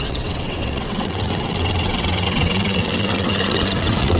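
Remo Hobby 1093-ST 1/10-scale RC crawler's electric motor and geared drivetrain whining steadily as it drives over gravel and ice, with a brief knock near the end.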